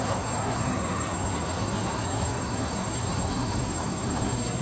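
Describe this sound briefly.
Steady outdoor ambience by a pond.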